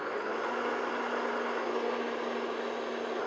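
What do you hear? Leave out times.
Electric stand mixer running at high speed, its whisk beating meringue in a glass bowl, with a steady motor hum.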